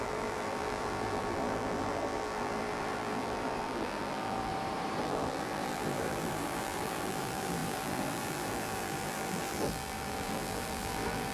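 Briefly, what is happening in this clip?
Pressure washer running steadily, its high-pressure water jet hissing against the mud on a tractor's tyre and body.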